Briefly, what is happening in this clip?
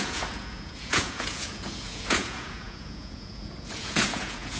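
Flat-surface sticker labeling machine running with its belt conveyor humming steadily.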